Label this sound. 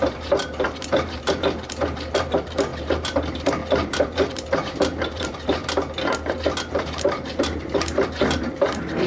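metal lathe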